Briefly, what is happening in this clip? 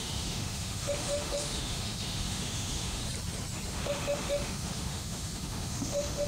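Eurasian hoopoe calling its low "oop-oop-oop".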